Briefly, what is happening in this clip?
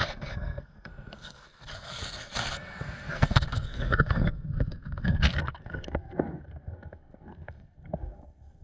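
A kayak on the water: uneven splashing and gurgling of water, with sharp knocks and scrapes from the paddle and kayak close to the camera.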